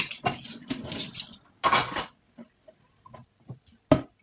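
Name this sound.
sink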